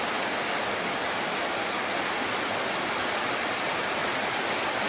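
Steady rain falling on palm trees and foliage, an even unbroken hiss.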